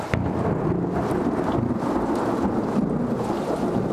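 Thunder: a sharp crack about a third of a second in that rolls into a long, low rumble, over the steady hiss of rain.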